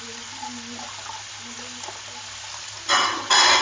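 Fish stock poured from a carton into a pan on the hob, with two short, loud gushes of liquid about three seconds in, the second the louder.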